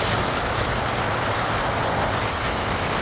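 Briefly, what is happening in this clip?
A motor vehicle running steadily.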